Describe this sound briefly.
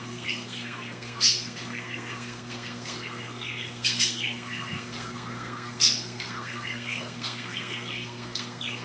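Scarlet macaw chattering softly in short chirps while preening, with a few sharp clicks, two of them louder, over a steady low hum.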